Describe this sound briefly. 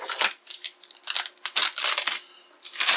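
Packing tape being peeled and ripped off a cardboard shipping box.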